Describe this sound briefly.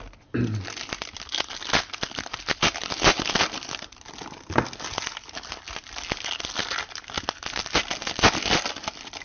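Foil trading card pack wrappers being torn open and crinkled by hand, a steady crackling rustle full of sharp crackles.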